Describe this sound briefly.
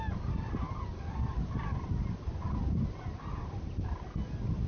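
A large flock of common cranes calling in flight overhead: many short trumpeting calls overlapping throughout.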